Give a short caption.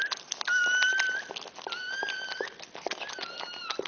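Newborn miniature pinscher puppy crying.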